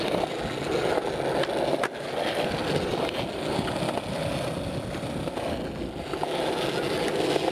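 Skateboard wheels rolling on smooth concrete: a steady rumble, with a sharp knock about one and a half seconds in.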